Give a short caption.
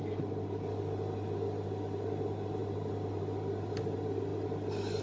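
Industrial sewing machine stitching a dress hem.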